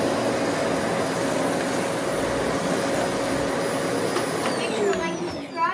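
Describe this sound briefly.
Dirt Devil Easy Elite SD40010 canister vacuum running with a steady whine.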